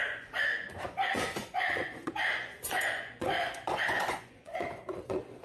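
Dishes and metal utensils clinking and knocking as they are lifted from a dish rack and put away, a clink or knock about twice a second.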